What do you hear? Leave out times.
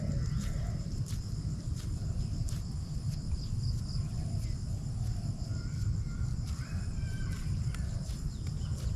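Outdoor insect chorus with a steady high trilling and a few short bird chirps over a low rumble.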